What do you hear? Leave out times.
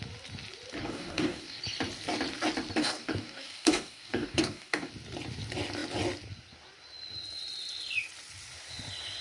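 Onions and ground spices frying in hot oil in an aluminium wok, sizzling, while a steel spatula stirs and scrapes against the pan with repeated clinks and knocks.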